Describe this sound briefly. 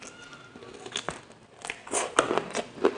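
Close-miked chewing and biting of crispy fried chicken: irregular crunches and wet mouth sounds, picked up close by a clip-on microphone.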